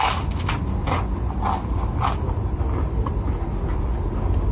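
Close-up eating sounds: a person taking a mouthful of rice by hand, with one sharp smack or crunch about a third of half a second in and several shorter chewing clicks over the next two seconds, over a steady low hum.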